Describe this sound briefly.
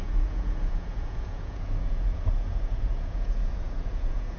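A car driving, heard from inside the cabin: a steady low rumble of road and engine noise.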